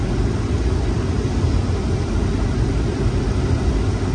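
Steady rush of air from a 2014 Ford Expedition's climate-control blower with the engine idling, heard inside the cabin.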